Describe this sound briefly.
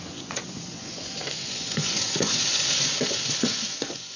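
Artichoke pieces sizzling in olive oil in a non-stick frying pan, with a few sharp clicks of a wooden spatula against the pan as they are stirred.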